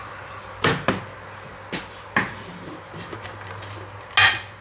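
Kitchen knife chopping leafy greens on a wooden cutting board: a handful of sharp, irregular knocks, the two loudest near the end.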